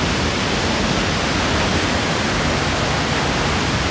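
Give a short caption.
Waterfall's falling water: a steady, even rush of noise with no breaks.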